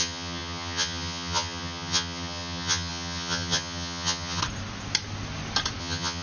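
Two Beyblade Burst spinning tops clashing in a plastic stadium: sharp, irregular clicks about twice a second as they knock against each other while spinning.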